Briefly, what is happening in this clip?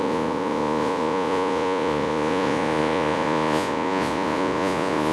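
A diesel-hauled passenger train passing and running away.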